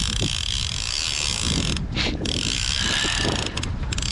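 Fishing reel being wound against a heavy fish, a steady mechanical whirr with ratchet-like clicking that pauses briefly about two seconds in and again near four seconds. Wind rumbles on the microphone underneath.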